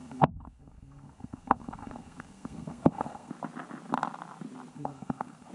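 Muffled voices and low rumbling picked up by an underwater camera, with a loud sharp knock about half a second in and fainter knocks near two and three seconds.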